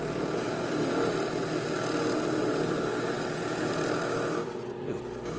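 Drill press running steadily as its large bit bores a centred hole through a cedar blank; the sound falls away about four and a half seconds in.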